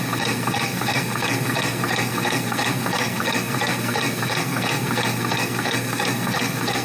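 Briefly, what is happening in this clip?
Small low-temperature-difference MM-5 Stirling engine running on a cup of hot water.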